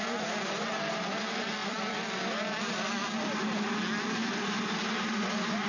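A pack of motocross bikes racing together, many engines revving up and down over one another with no break.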